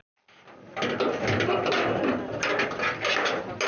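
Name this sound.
bicycle bell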